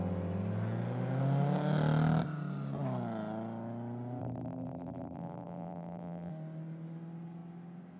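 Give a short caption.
A car passing by.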